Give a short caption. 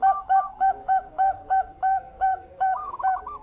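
Zebra dove (Bangkok-type perkutut) cooing.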